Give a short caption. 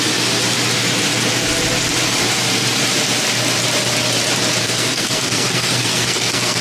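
N scale model trains running on the layout: a faint whir of small locomotive motors and wheels on the rails under a steady hiss.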